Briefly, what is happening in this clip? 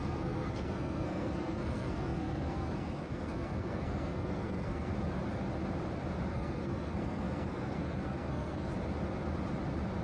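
Steady cabin noise of a Boeing 787-8 Dreamliner in flight: an even, low rush of airflow and engine noise with a faint steady hum, unchanging throughout.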